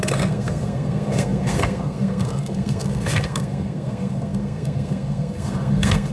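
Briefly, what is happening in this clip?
Steady low hum of commercial kitchen equipment, with scattered sharp knocks and clatters of metal cooking tools, about seven over the stretch.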